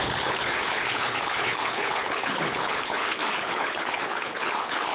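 A crowd of people applauding, many hands clapping at once in a dense, steady patter.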